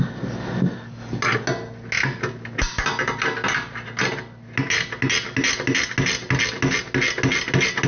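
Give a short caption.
Hand socket ratchet clicking in quick, even runs as a bolt is turned by hand, with scattered clinks of metal tools and parts between the runs.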